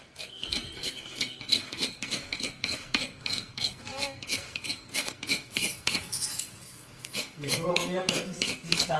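A small knife scraping the leftover husk fibre off a whole coconut's shell in quick, even strokes, about three a second, with a short lull around the middle.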